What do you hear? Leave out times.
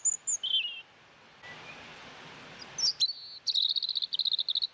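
A sequence of animal calls.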